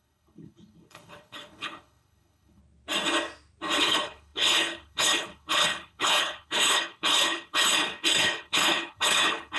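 Cast-iron retaining ring of an antique Husqvarna meat grinder being screwed by hand onto the grinder's threaded barrel, with metal grating on metal threads. A few faint scrapes come first, then a steady run of rasping strokes, a little under two a second, until near the end.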